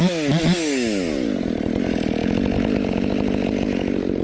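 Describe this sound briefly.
Ported Stihl 500i fuel-injected two-stroke chainsaw at full throttle cutting through wood.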